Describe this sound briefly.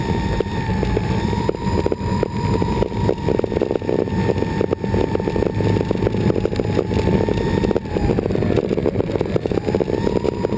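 Twin engines of a radio-controlled model airplane running steadily, heard close up from on board as the plane taxis on pavement. The pitch dips and rises again late on.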